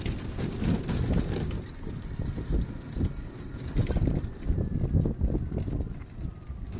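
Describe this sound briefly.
An open rickshaw van bumping along a rough village road: a steady jolting rumble and rattle from the wheels and body, with wind on the microphone.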